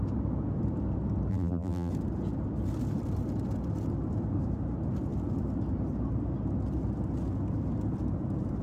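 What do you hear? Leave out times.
Steady, loud low drone of an airliner's cabin noise, with a few faint clicks.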